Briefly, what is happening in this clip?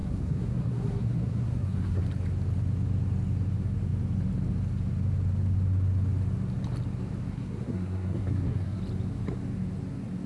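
Stream water running steadily, a continuous low rumble.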